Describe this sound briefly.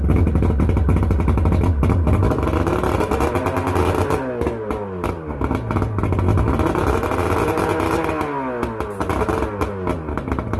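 1996 Mercury two-stroke outboard engine running on flush muffs out of the water, held at high revs.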